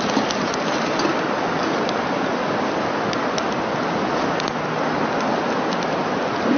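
Wood campfire burning, with scattered crackles and pops over a steady hiss; one sharper pop comes a little under five seconds in.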